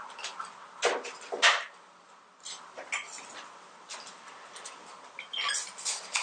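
Scattered clinks and knocks of metal tongs against clay pots and dishes. The two sharpest knocks come about a second and one and a half seconds in.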